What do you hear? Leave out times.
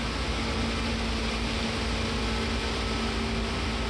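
Seibu 2000 series electric train running at a steady speed: a continuous rumble of wheels on rail with a steady whine from the motors and gears held at one pitch.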